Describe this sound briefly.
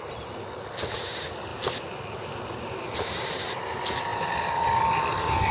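RC model airplane's motor whining as it flies past low.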